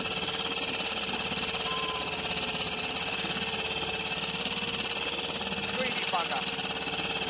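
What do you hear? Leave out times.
Small outboard motor idling steadily.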